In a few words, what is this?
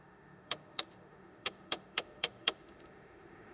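hand tools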